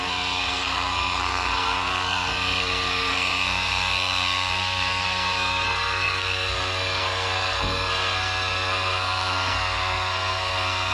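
Electric cab-tilt motor on an Isuzu truck running steadily under load as it raises the cab: a steady buzzing hum.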